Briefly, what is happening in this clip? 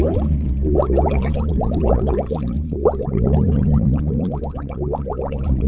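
Underwater bubbling: clusters of small bubbles making quick, rising blips over a steady low rumble of water.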